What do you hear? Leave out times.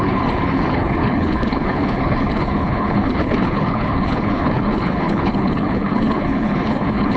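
Winged sprintcar's methanol V8 engine at full race pace, heard on board, its pitch rising and falling again and again as the throttle goes on and off through the turns of a dirt oval.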